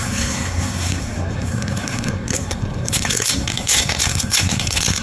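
Foil-lined trading card booster pack crinkled in the hands and torn open. The crackling starts about halfway through, as a dense run of sharp crinkles and rips.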